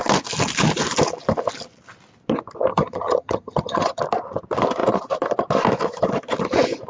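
Plastic shrink wrap torn and crinkled off a cardboard trading-card box, a short pause, then the box handled and its lid flap opened with scattered rustles and light knocks.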